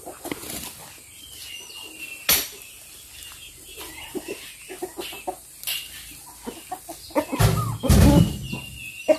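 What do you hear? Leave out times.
Chickens clucking close by, with a few sharp clicks.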